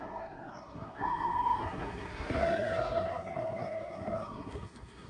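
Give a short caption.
Riders on the Seven Dwarfs Mine Train roller coaster screaming and whooping in several overlapping long held cries that fall off at their ends, over rushing wind and the rumble of the moving train.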